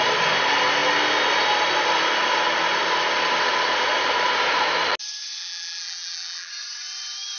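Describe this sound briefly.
Ryobi benchtop table saw running with a steady whine while OSB boards are ripped into 9-inch-wide strips.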